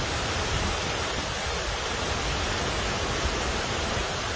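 Steady rushing noise of a flooded storm scene: wind buffeting the phone's microphone in a deep, fluttering rumble over an even hiss of rushing water.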